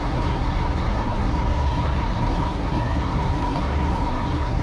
Sound effects > Vehicles
A bus idling in Tampere, Finland. Recorded with OnePlus Nord 4.
bus, vehicle